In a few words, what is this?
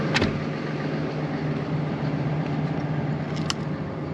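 engine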